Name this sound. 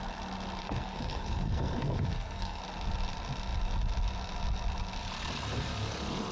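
water pump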